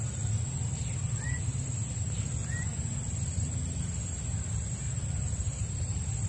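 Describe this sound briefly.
Outdoor insect chorus, a steady high drone in one note, over a faint low rumble, with a few short chirps here and there.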